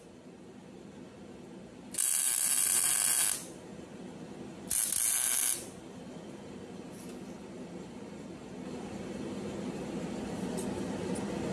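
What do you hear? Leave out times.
MIG welder laying short tack welds on a steel shock mount bracket, four bursts of crackling arc noise.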